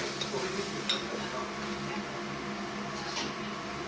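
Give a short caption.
Restaurant ambience: a steady low hum with scattered short clinks and knocks of dishes and tableware, about five in all.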